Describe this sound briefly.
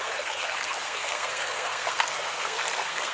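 Shallow forest stream running over rocks.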